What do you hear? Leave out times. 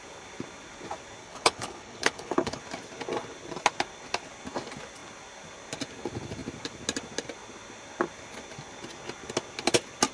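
Irregular sharp plastic clicks and snaps as a laptop's palmrest cover is pried off its clips and lifted away from the chassis, with light tapping and scraping of the tool and plastic parts.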